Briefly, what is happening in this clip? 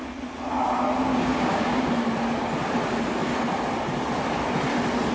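Toei Asakusa Line electric train passing at speed: wheels rumbling on the rails under a steady low hum.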